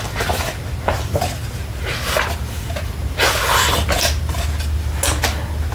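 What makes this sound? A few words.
book pages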